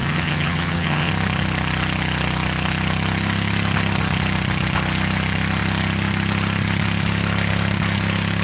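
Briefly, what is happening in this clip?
Harley-Davidson VFD 1200cc V-twin engine driving a Dolmar Type C two-man chainsaw through a fir trunk, running steadily under cutting load.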